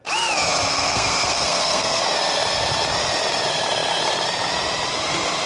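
Bosch Profactor GSB18V-1330C 18V brushless hammer drill boring a 3/4-inch auger bit into stacked lumber. Its motor whine starts about a quarter second in with a brief wobble in pitch, then runs steadily under load.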